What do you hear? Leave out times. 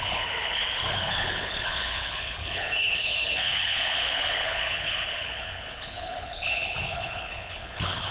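Indoor volleyball rally in a large gym: several sharp hits of the volleyball, sneakers squeaking on the hardwood floor, and players calling out.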